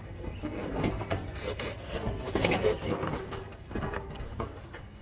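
Scattered scuffs and knocks of people climbing a narrow stairway, mixed with handling noise on the camera.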